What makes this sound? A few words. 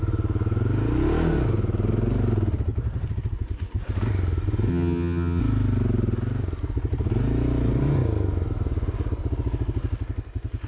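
engine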